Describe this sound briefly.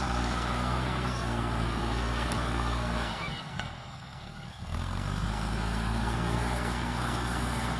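JCB 3DX backhoe loader's diesel engine running steadily under load while it pushes soil with its front bucket.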